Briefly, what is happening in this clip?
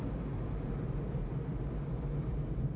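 Automatic tunnel car wash heard from inside the car: a steady rush and rumble of water spray and wash machinery working over the windshield and roof.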